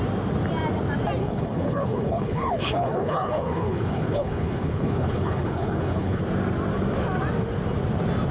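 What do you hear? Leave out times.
Steady loud low rumble of wind buffeting the camera microphone outdoors.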